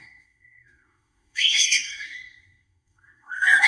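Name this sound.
lory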